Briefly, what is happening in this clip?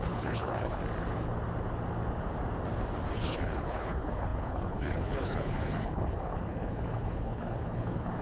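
Light single-engine propeller airplane's engine and propeller drone under heavy wind rush on a short final approach.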